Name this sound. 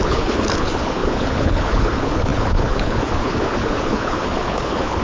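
stream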